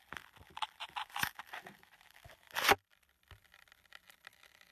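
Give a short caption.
Handling noise right on the recording device's microphone: a few light clicks.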